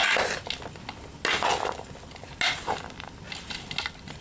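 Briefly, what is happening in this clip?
A plastic spoon scraping and tapping on a ceramic plate and against small glass spice bowls, making irregular clinks and knocks.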